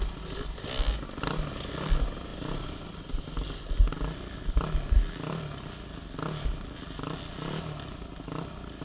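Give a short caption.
Dirt bike engine revving up and down as the bike is ridden along a rough trail.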